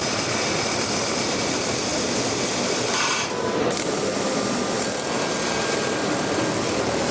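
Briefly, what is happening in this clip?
Fiber laser cutting machine cutting sheet steel.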